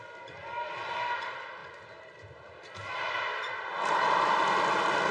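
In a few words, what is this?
badminton rally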